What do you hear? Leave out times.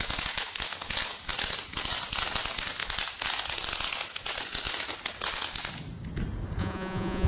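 Ground fountain firework spraying sparks and crackling.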